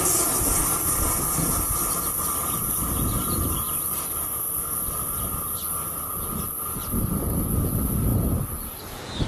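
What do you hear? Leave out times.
A diesel train passing close by.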